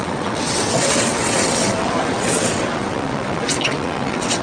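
Instant ramen noodles slurped off chopsticks: a long wet sucking hiss that starts about half a second in and lasts over two seconds, then a few short sharp clicks near the end.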